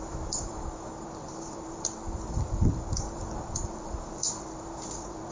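A person eating: scattered small clicks and smacks of chewing and a spoon at the mouth, with a couple of low thumps from handling, over a steady low hum.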